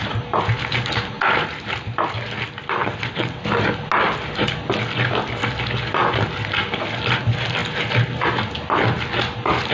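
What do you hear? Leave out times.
Pestle grinding wet sambal belacan (chillies, tomato, shallots, garlic and shrimp paste) in a stone mortar, with irregular wet scraping and knocking strokes of stone on stone.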